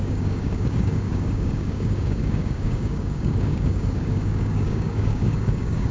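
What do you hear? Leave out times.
Motorcycle cruising at steady road speed, heard from a camera mounted on the bike: a constant low rumble of engine, wind and road noise with no change in pace.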